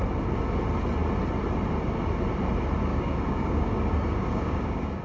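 Steady low rumble and hiss of a car cabin, with no distinct events, fading out near the end.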